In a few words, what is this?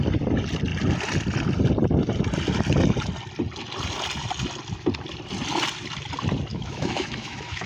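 paddle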